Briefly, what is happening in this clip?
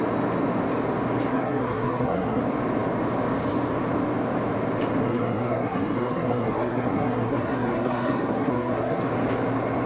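An 83-year-old Baby Axelson gear-head lathe running steadily, turning an aluminum bar, with short clicks and rattles of stringy aluminum chips now and then.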